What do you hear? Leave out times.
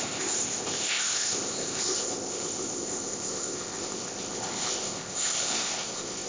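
Thin rice batter sizzling on a hot dosa tawa as it is poured and spread across the pan. The hiss swells and fades several times.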